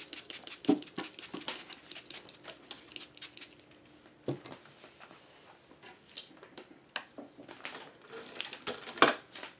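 Small art supplies being handled on a craft table: rapid clicks and clatter of bottles, brushes and tools picked up and set down while rummaging for a round paintbrush, with a few louder knocks.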